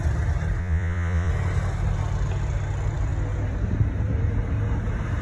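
Steady low rumble of road traffic and car noise, heard from inside a car with its window down.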